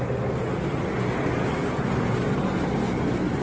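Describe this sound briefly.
Engines of military trucks and street traffic running as they drive past.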